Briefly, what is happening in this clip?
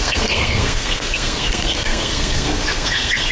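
Small birds chirping faintly over quiet outdoor ambience.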